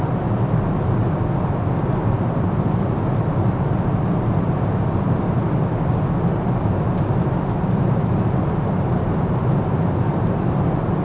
somewhere above Lake Baikal - constant noise, listening silent spaces below
whiteness with no end, thin sun line at the horizon, thousands beautifully curved river lines